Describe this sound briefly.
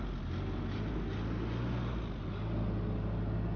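Terex PT-30 compact track loader's small diesel engine running.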